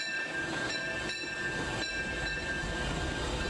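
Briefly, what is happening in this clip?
Steam locomotive C.K. Holliday running, heard from the cab: a steady rumble throughout.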